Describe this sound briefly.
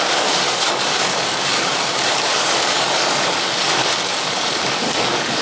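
Heavy rain beating on a car's roof and windscreen, heard from inside the cabin while driving: a steady, dense hiss.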